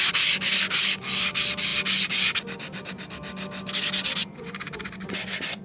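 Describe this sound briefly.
Hand sanding of alder wood.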